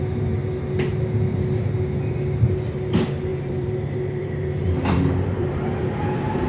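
Moscow metro train coming to a stop at a station, heard from inside the carriage: a steady running hum with three sharp knocks about two seconds apart. Near the end the carriage's sliding doors open.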